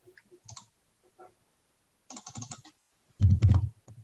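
Computer keyboard typing and clicking: a few faint taps, a cluster of keystrokes past the middle, and a louder burst of clicks with a low thud near the end.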